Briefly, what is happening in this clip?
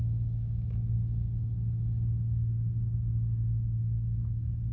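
A steady low hum over a rumble, like a motor running.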